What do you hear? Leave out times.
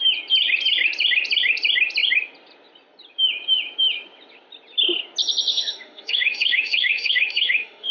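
Carolina wren singing.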